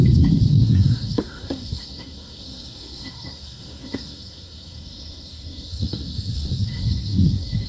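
Steady high-pitched insect chirring from the surrounding fields, with a low rumble of wind or handling on the microphone that is loud in the first second, fades, and comes back near the end. A few faint clicks are scattered through.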